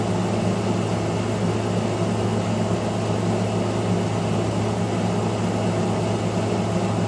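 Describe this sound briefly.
Steady low hum under an even hiss, with one faint tick late on.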